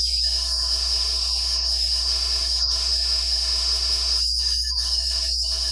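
Steady low electrical mains hum with a constant high-pitched whine above it, and faint tones that come and go.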